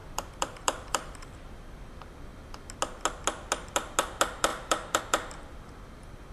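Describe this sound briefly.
Hammer tapping metal to drive the roll pin out of a VW distributor shaft: a run of five sharp, ringing taps.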